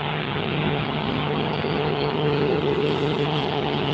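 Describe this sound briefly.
A large vehicle running close by.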